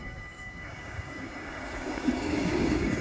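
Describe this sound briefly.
A train rolling past on the track, its wheels clattering over rail joints.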